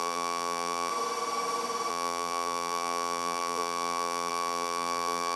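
Electric tilt-head stand mixer running at one steady speed, beating powdered-sugar frosting in its metal bowl: a steady motor whine.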